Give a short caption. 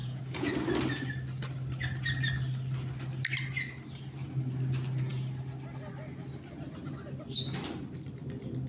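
Black francolin (kala titar) calling.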